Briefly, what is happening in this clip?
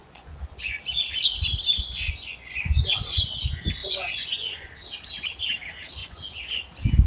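Small birds chirping and twittering in quick bursts, pausing briefly a couple of times. Irregular low rumbles and thumps on the microphone come and go underneath.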